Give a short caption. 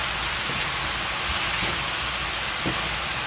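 String beans and pork sizzling in a hot frying pan as they are stir-fried with a wooden spatula, with scattered light taps of the spatula on the pan.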